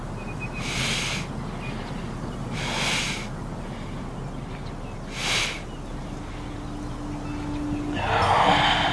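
A man's ragged breathing: three short sharp breaths about two seconds apart, then a longer, louder breath near the end. A faint, steady low tone comes in a little past halfway.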